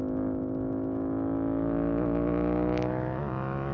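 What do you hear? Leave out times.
KTM 890 Duke R's parallel-twin engine pulling the bike along, its pitch climbing and falling with the throttle and breaking with several sudden drops as it changes gear. A low rumble of microphone noise runs underneath.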